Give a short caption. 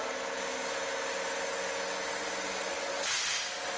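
A steady mechanical hum from a running machine.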